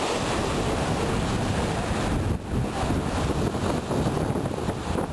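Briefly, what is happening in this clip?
Sea surf washing onto a sandy beach, with wind buffeting the microphone.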